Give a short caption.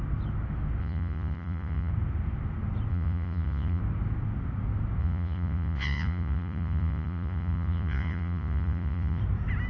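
Steady low rumble of road traffic, with scattered short bird chirps.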